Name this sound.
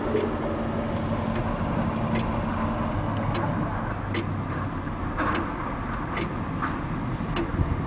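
grandfather clock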